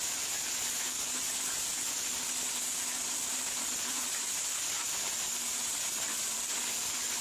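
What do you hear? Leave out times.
Orpat 1600-watt countertop blender running continuously at full speed in its stainless-steel jar, grinding hard dried turmeric roots into powder. It gives a steady motor hum with a high whine over a rushing grinding noise.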